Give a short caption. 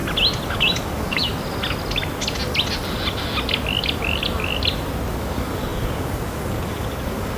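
Marsh warbler singing a rapid, varied run of chirps and whistles.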